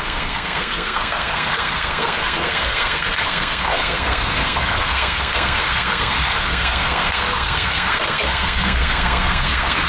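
Water pattering and trickling: a steady fine hiss scattered with light crackles, over a low rumble.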